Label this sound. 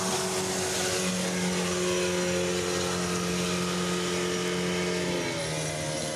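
outboard motor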